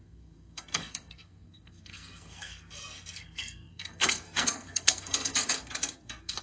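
Metal parts clicking and clanking as they are handled on a valve-work bench. A few scattered clicks come first, then a quick run of sharp knocks in the second half, ending in one louder clank, over a low steady hum.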